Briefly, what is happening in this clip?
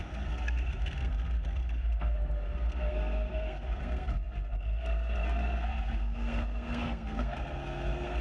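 Onboard sound of a Caterham Seven's four-cylinder engine at speed on track. It rises in pitch under acceleration and drops back at the gear changes and lifts, several times over. A heavy low rumble of wind buffeting the microphone in the open cockpit runs underneath.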